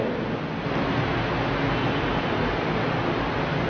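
Steady background noise of the room: an even hiss with no distinct events.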